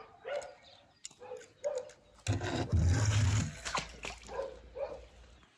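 A small die-cast toy car dropping into a swimming pool with a splash, the loudest sound, about halfway through. Faint short clicks and small sounds come before and after it.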